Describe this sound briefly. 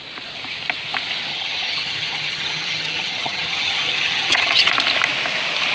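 Water trickling and dripping, with scattered sharp clicks and knocks from a multi-pronged metal fish spear against a bucket and the wooden boat.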